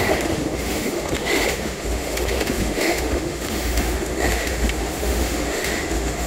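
Bicycle coasting downhill on a concrete road: a steady low rumble of wind over the microphone and tyre noise on the rough surface.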